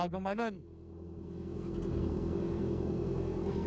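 Motorcycle engine idling steadily close to the microphone, an even low hum.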